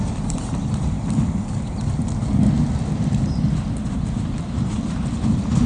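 Hoofbeats of a young bay filly trotting and cantering loose on a rubber-chip arena surface, up to and over a jump near the end.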